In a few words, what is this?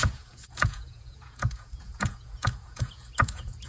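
knife chopping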